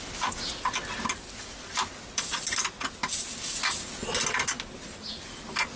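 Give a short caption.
Steel spanner working the clamp nut of a lathe saddle stop, locking the stop to the bed.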